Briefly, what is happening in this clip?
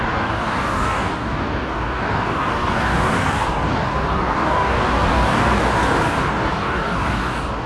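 Boeing 747-8 Freighter's four GEnx-2B turbofans at climb power, a loud steady jet roar with a faint whine.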